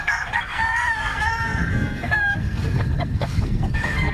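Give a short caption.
Game roosters crowing and chickens clucking, with many calls overlapping throughout.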